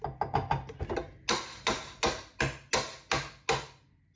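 A utensil knocked against the stainless steel bowl and paddle of a stand mixer to shake off cake batter: a few light clicks, then about seven sharp taps at roughly three a second. The mixer motor is off.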